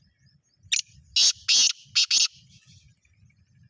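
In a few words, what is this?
francolin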